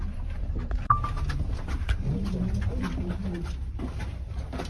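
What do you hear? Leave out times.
Low steady rumble in a narrow stone tunnel.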